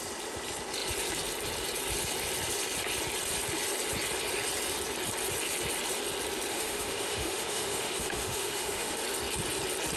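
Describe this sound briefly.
Chicken pieces sizzling as they fry in oil in a nonstick pan, steady throughout, with a few sharp clicks of the spoon against the pan.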